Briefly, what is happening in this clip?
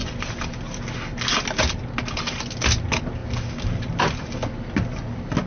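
Trading cards being handled and sorted by hand: irregular clicks and taps as cards are flicked through and set down, over a faint steady low hum.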